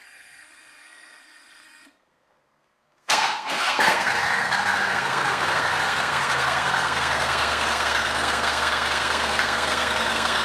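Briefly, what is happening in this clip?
2011 Harley-Davidson Softail Deluxe's Twin Cam 96B V-twin with Vance & Hines pipes.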